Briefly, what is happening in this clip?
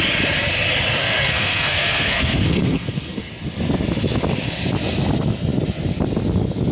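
Jet engines of an Airbus A380 airliner on the distant runway, running with a steady rushing noise.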